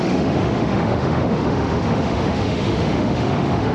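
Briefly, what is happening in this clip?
Wind buffeting the microphone over surf on the beach.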